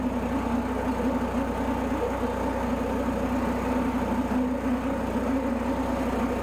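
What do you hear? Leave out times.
Engine and pump of a high-pressure sewer jetter running steadily under load.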